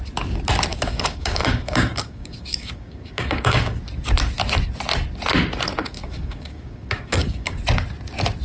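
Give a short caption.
Precision screwdriver turning out the screws of a laptop's heatsink and fan assembly: scattered light clicks and ticks of the bit and metal screws at irregular moments, a few sharper than the rest.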